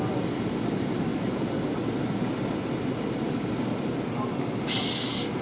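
Steady roar of an airliner cabin on descent: engine and airflow noise at an even level, with a short hiss about four and a half seconds in.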